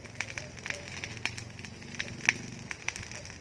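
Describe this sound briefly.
Rubbish and dry grass burning, crackling with many scattered sharp pops.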